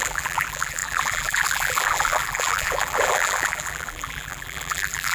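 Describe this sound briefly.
A wet cast net is hauled out of shallow pond water and shaken, with water splashing and streaming off the mesh in several swells and a few sharp clicks.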